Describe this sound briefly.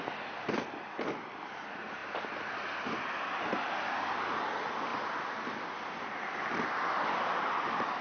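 Cars passing on a nearby road, each one's tyre and engine noise swelling and fading as it goes by.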